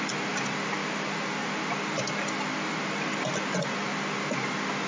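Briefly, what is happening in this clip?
Computer keyboard keystrokes, a few short clicks at a time with gaps between, over a steady hum and hiss.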